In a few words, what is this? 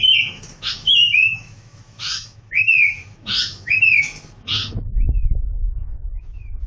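bulbul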